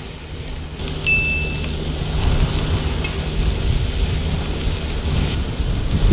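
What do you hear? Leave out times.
Slices of beef sizzling on a hot tabletop griddle.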